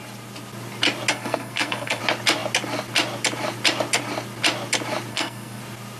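Sewing machine mechanism clicking as the needle is cycled up and down over the throat plate, a check that it no longer hits the metal. A sharp click just after the start, then a run of irregular clicks a few a second, and another short cluster near the end.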